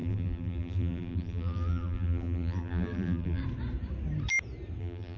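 A single sharp, ringing crack of a cricket bat striking the ball about four seconds in, over open-air ambience with small birds chirping.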